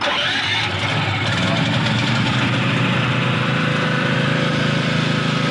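Yaofeng YP3500E petrol generator's single-cylinder four-stroke engine key-started on its electric starter and auto choke, catching a moment in and quickly rising to a steady run.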